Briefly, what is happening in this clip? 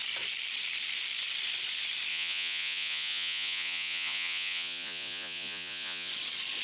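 Burgers frying in a pan, sizzling steadily and loudly.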